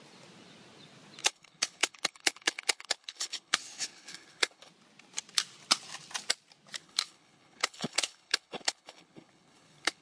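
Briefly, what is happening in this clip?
Gunfire.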